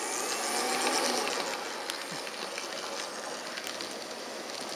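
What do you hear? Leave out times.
N scale model freight train rolling past, its wheels giving a steady hiss with fine clicking over the rail joints.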